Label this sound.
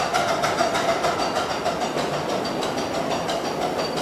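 steam train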